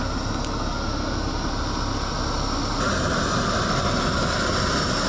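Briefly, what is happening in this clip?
Yanmar C25R crawler dumper's three-cylinder diesel engine running while working, heard in several cut-together stretches.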